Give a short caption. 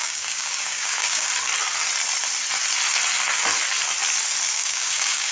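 Cubed potato and eggplant sizzling as they fry in hot mustard oil in a kadhai.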